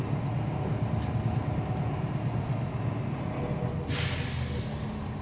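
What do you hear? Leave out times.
Cummins ISL9 diesel of a NABI 40-SFW transit bus running steadily, heard from inside the bus.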